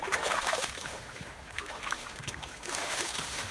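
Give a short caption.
Shallow stream water trickling, with several louder spells of splashing and sloshing.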